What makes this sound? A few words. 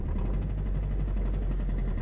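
car engine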